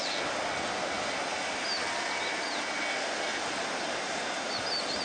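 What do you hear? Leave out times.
Outdoor ambience.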